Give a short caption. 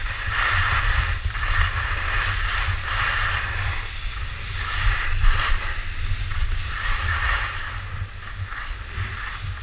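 Skis sliding and scraping over packed snow on a downhill run.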